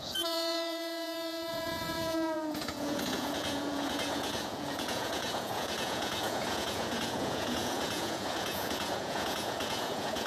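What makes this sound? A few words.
train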